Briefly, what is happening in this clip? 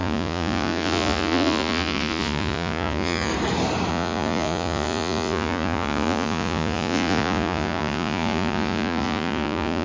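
Several dirt-track hobby stock race cars' engines running at low speed and idling together: a steady, loud rumble with pitches that rise and fall as engines rev.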